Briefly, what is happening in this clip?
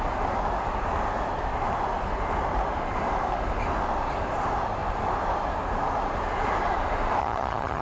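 Intermodal container freight train passing at speed close by.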